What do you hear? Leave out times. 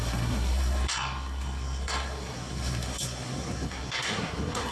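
Scattered metal clicks and scrapes as a worn sliding-gate wheel and its axle bolt are worked loose by hand from the gate's bracket.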